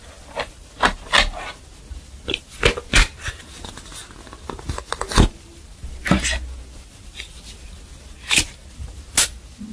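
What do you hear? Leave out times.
Unboxing handling noise.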